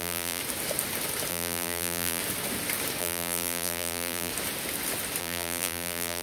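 Small hail mixed with rain falling on a wooden deck: a steady hiss of rain with many sharp little ticks of pellets striking the boards, and one louder tick near the end.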